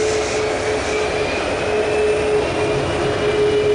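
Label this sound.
jet airliner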